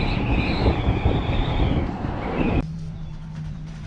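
Cable car gondola riding along the haul rope, heard from inside the cabin: a loud mechanical rumble with a wavering high whine over it. About three seconds in, it drops abruptly to a quieter, steady low hum.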